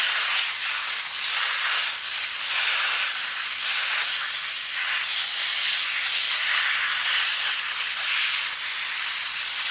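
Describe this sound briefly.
High-pressure washer jet spraying in a steady, loud hiss onto raw mackerel and the concrete floor, blasting the fish flesh apart.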